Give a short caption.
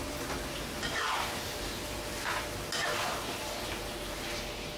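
Chicken rendang sizzling in a wok while a spatula stirs and scrapes it. There are a few separate scraping strokes over a steady sizzle.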